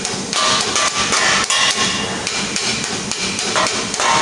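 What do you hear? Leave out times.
Hand hammer striking red-hot sheet steel over a stake in quick, uneven blows, raising the cuff of a gauntlet; the steel rings after some strikes. Other hammering in the workshop mixes in behind.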